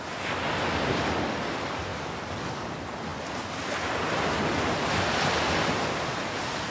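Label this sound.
ocean waves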